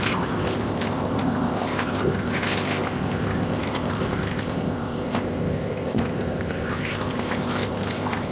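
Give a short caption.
Tractor engine running steadily, its note dropping slightly a couple of times.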